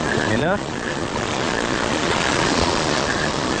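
Surf breaking and washing up a sand beach: a steady rush that grows brighter about halfway through.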